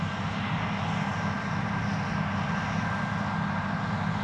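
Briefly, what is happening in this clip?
Claas Lexion 770 TT tracked combine harvester running under load while cutting wheat. Its engine and threshing machinery make a steady drone with a constant high whine, growing slowly louder as the machine comes closer.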